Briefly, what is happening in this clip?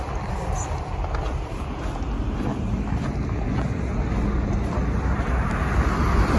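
Wind rumbling over the microphone.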